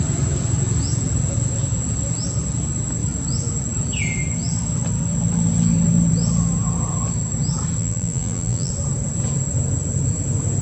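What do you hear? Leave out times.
Insects droning in a steady high-pitched tone.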